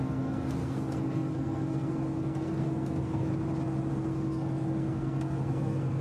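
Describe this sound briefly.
Diesel engine and Voith automatic transmission of a 2009 Alexander Dennis Enviro400 (Trident 2) double-decker bus under way, heard from inside the passenger saloon: a steady drone.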